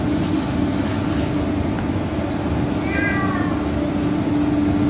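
Steady low machinery hum in a plywood workshop, with large plywood panels rustling and sliding as they are handled in the first second or two. About three seconds in comes a short, slightly falling cat-like meow.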